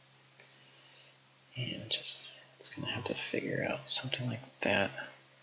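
A man's soft, indistinct muttering, starting about one and a half seconds in and lasting about three seconds.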